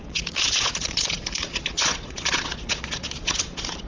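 Foil trading-card pack wrapper crinkled and torn by hand: a run of irregular crackles, the loudest about two seconds in, stopping shortly before the end.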